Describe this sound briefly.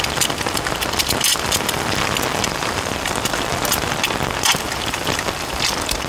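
Steady rain falling on the surface around the camp, with many sharp single drop hits scattered through it.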